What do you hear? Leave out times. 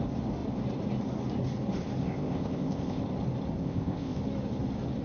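Inside a Kashima Rinkai Railway diesel railcar: steady engine hum and rail rumble as the train pulls into a station alongside the platform.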